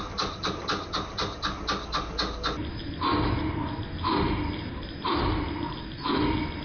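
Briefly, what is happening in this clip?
Stuart S50 model steam engine, single-cylinder, running with a regular exhaust puff.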